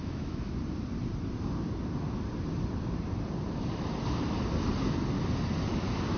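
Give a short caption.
Heavy surf breaking and washing up a sandy beach: a continuous rushing roar that slowly swells and eases as the waves come in.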